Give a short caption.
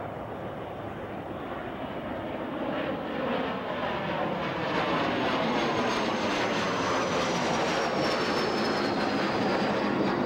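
Four-engined Douglas DC-8-63 jet on final approach, its Pratt & Whitney JT3D turbofans giving a steady rushing roar that swells as the plane nears.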